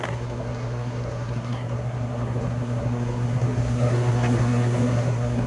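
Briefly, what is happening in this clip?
Whirlpool automatic washing machine in its spin cycle.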